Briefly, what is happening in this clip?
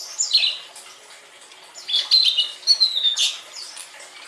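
Tledekan (blue flycatcher) singing: loud, rapid, high-pitched chirping and squeaky phrases in repeated bursts.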